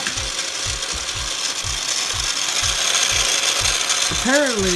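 Toy car race track set running: a steady mechanical rattle with a regular low thump about twice a second, as die-cast toy cars run along the plastic track.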